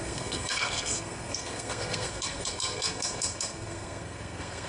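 Metal spoon scraping and tapping against an aluminium karahi as fried pakoras are lifted out of hot oil, with a quick run of about eight sharp taps a little over two seconds in. Faint steady hiss of the frying oil underneath.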